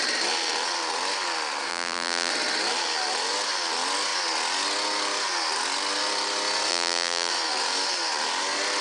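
Homelite ZR two-stroke gas leaf blower running, its engine speed rising and falling over and over as the throttle is worked.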